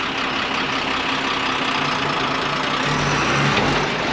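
Heavy vehicle's engine running steadily during a slow parking manoeuvre, with a deeper low hum setting in about three seconds in.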